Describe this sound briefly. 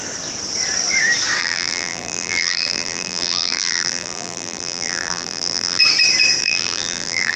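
Songbirds chirping and singing in short warbled phrases over a steady high-pitched drone.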